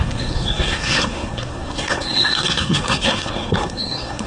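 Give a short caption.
Fillet knife slicing and scraping through a sea trout on a cleaning table, with scattered knocks and clicks of the blade and fish against the board. Several short, high chirps come in among the cutting.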